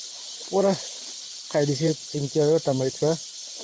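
A steady, high-pitched drone of jungle insects, with a man's voice speaking in short phrases over it about a second in and again through the middle.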